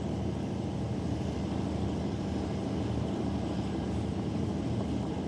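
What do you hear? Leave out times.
GE diesel-electric locomotive No. 4044's engine running under power as the train pulls away and gathers speed.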